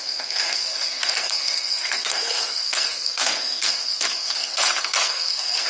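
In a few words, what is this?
taps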